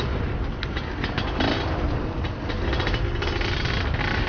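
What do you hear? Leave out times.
GPX dirt bike engine running under throttle, revving up in repeated rising bursts and dropping back as the rider works through the trail.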